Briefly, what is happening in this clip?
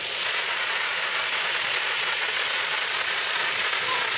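A hose sprays a strong jet of water onto an Asian elephant, a steady hiss of spray splashing on her hide.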